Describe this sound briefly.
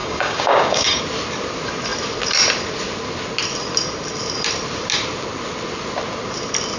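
A kitten batting a small hanging toy on a string, making light jingling and rattling clicks in spells, with knocks of the toy and paws against a wooden chair leg and floor. Several sharper knocks.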